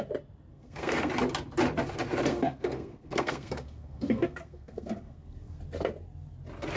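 Plastic jars and containers being washed by hand in a plastic tub of water: irregular knocks and clatter of plastic against plastic, with water sloshing and splashing.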